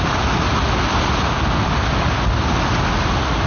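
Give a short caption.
Mississippi River in flood rushing through whitewater rapids below open dam flood gates: a steady, even rush of churning water, with an uneven low rumble of wind on the microphone underneath.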